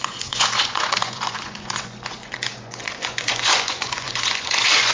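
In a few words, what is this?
foil wrapper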